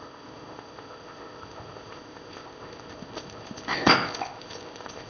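Papillon puppy playing fetch: faint scattered ticks and pattering, then one short, sharp, loud noise about three and a half seconds in as she runs back with her plush toy.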